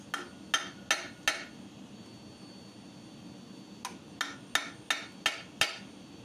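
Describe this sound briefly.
A hammer strikes a chisel held on a red-hot steel leaf to cut the groove of its vein, the steel resting on a steel plate. There is one blow.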